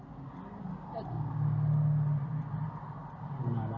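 A car's engine passing close through the intersection, swelling to its loudest about two seconds in and then fading, with brief low voices.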